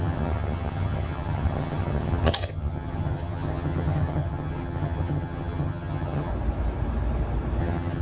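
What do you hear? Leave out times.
Small plastic model-kit parts clicking and tapping as they are handled and fitted together.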